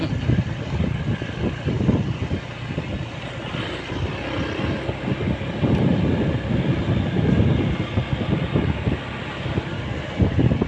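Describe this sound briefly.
Motorcycle riding along a rough, broken road: the engine runs steadily under irregular wind buffeting on the microphone and tyre rumble.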